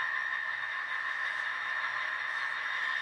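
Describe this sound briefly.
A pair of coupled model diesel locomotives running together along the track, giving a steady high whine.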